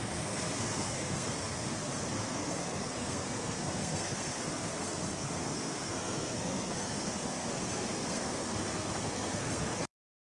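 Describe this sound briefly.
Floodwater rushing.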